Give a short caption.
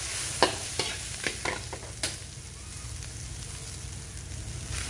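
Shallots, chilies and garlic sizzling in hot oil in a metal wok, with a metal spatula scraping and clinking against the pan as they are stir-fried.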